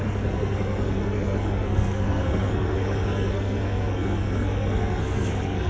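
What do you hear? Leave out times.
Excavator's diesel engine running steadily with a low drone.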